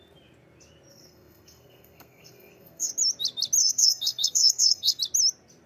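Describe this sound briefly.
Cinereous tit singing continually.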